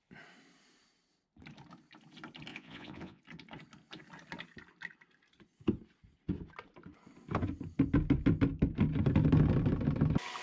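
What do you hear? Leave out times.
Crinkling plastic and liquid being poured.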